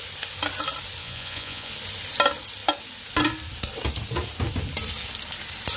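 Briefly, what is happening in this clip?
Diced carrots, green capsicum and sliced pork hitting a hot wok of frying onion and garlic: the sizzle swells as they land, with repeated sharp scrapes and knocks of a metal spatula against the wok and wooden board as the food is pushed in and stirred.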